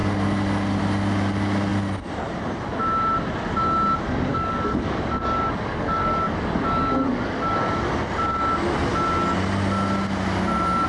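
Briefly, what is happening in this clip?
Kalmar RTD1623 log handler's diesel engine running as the machine works and drives.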